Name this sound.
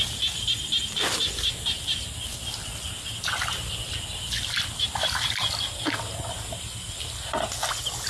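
footsteps in mud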